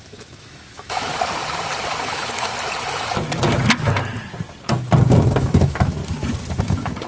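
Water running and dripping out of a large perforated aluminium pot of wet dragon fruit, then the fruit tipped out onto a big metal tray, thudding and clattering against the metal, the heaviest thuds a little past the middle.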